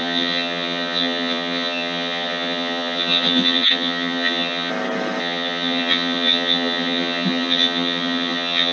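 Steady electrical hum with a few faint computer mouse clicks, and one sharper click about three and a half seconds in.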